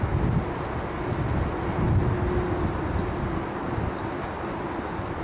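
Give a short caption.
Strong wind buffeting the microphone in irregular gusts, over the steady rumble of a jet airliner's engines with a faint held tone.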